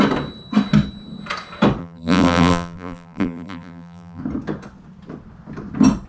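Irregular knocks, scrapes and rattles of hand-tool work on a wall and its pipework, the loudest a longer scraping burst about two and a half seconds in and another near the end.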